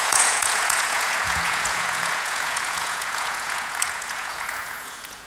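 Audience applause: one person's loud, close hand claps, about three a second, stop about half a second in, and the rest of the clapping dies away gradually over the next few seconds.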